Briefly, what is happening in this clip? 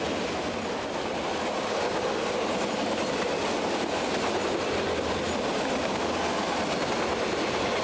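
Freight train of autorack cars rolling past, with steady wheel noise on the rails.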